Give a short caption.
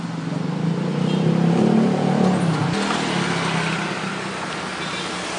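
Street traffic: a motor vehicle passes close.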